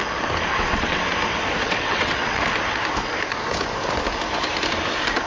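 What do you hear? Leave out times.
Train rolling along, its wheels clicking and clanking irregularly over rail joints above a steady running noise.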